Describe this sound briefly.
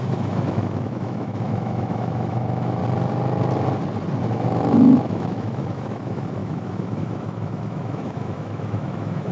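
V-twin cruiser motorcycle engine running on the road, its pitch rising and easing with the throttle.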